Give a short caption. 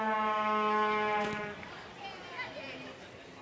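Soccer players shouting short calls to each other on the pitch.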